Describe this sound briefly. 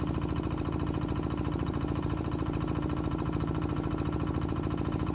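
A small fishing boat's engine running steadily as the boat cruises, an even hum with one strong steady pitch.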